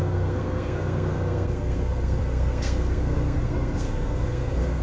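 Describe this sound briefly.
Ferry engines droning inside the passenger cabin.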